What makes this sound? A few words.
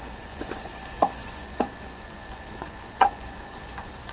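screwdriver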